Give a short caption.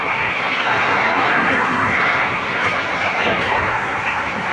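Busy city street ambience.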